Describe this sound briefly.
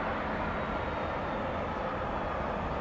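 Jet aircraft engines running: a steady rush of engine noise with faint whining tones that slowly slide in pitch.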